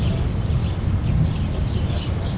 Hysop Rd, Chase, BC, Canada - Storm
31 July 2018